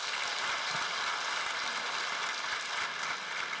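Audience applauding: many hands clapping in a dense, steady patter that stops as speech resumes near the end.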